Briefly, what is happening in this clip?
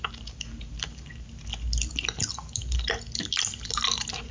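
Close-miked chewing of a juicy Kyoho grape jelly ball: many irregular wet clicks and squishes of the soft jelly in the mouth.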